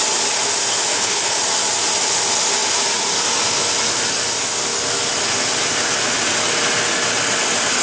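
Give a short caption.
YDN-85 plastic film recycling and pelletizing line running: a loud, steady mechanical din of its motors, blowers and extruder, with a faint steady hum in it.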